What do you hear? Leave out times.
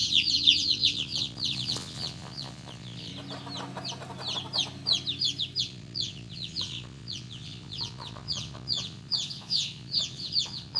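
A brood of ISA Brown and Ameraucana chicks peeping continuously.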